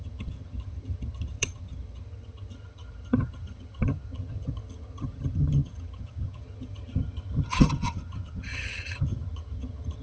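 Handling noise on a camera mounted to a toddler tricycle: irregular low thuds and knocks as hands work at the seat's harness straps, with a few sharp clicks and two short rustles near the end.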